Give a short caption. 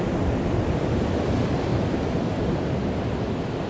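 Ocean surf washing onto a shore in a continuous rush, gently rising and falling in loudness.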